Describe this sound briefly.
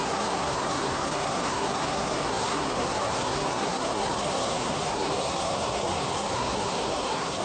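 Gullfoss, a large waterfall on Iceland's Hvítá river, making a steady, even rush of falling water.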